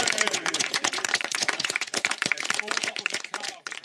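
A small group of people clapping, with a few voices mixed in; the clapping stops just before the end.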